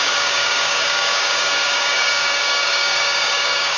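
Hot air gun blowing steadily, a rush of air with a few faint steady whine tones from its fan. It is heating a low-temperature solder sleeve until the solder melts into a wire splice.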